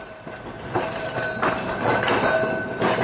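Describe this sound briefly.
Heritage tram running on the rails.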